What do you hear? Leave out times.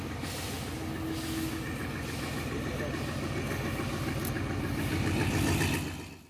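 Passenger train's diesel locomotive rumbling as it passes close by, growing steadily louder.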